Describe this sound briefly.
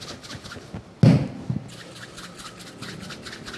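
Hands rolling a portion of soft flour dough between the palms into a ball, a quick run of dry rubbing strokes.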